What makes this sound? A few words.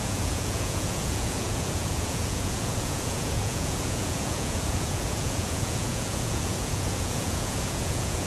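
waterfall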